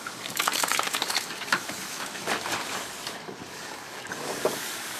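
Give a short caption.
Water splashing in a plastic kiddie pool as a dog paws and plays in it, with a garden hose running into the pool.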